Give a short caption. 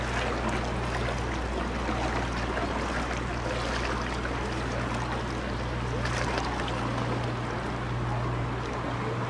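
A boat's engine running with a steady low hum, under an even rushing noise of water and air.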